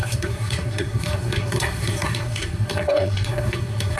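1850s antique cuckoo clock movement ticking steadily, with one louder clunk about three seconds in as the cuckoo mechanism is tried; the mechanism is still not working right.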